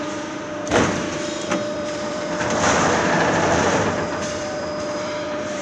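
Roll forming machine running with a steady motor and drive hum as a formed sheet-metal panel feeds through the roller stands. A sharp metal clank comes about half a second in, with a lighter knock just after, and a louder rushing noise rises for about a second and a half around the middle.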